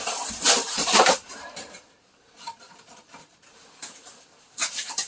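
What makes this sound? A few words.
cardboard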